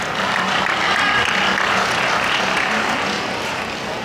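Arena crowd applauding with scattered claps, the applause slowly dying away.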